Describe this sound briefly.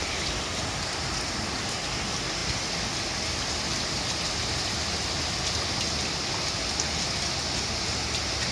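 Steady summer rain falling on trees and a wet standing-seam roof, an even hiss of rain with a few sharper drop ticks landing close by.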